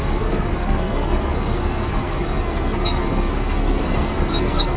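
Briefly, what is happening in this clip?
Caterpillar 3406 inline-six diesel of a 1994 Ford L9000 truck running under way, heard from the cab.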